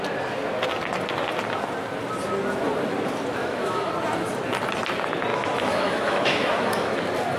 L'Aquila, cantoni - 2017-06-08 09-Quattro Cantoni
Ripresa in notturna
L'Aquila AQ, Italy, 8 June 2017